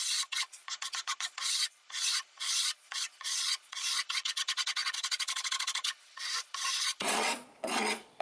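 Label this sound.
wood shaving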